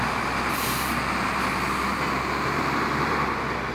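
Steady city street traffic noise, with a brief hiss about a second in, fading out at the end.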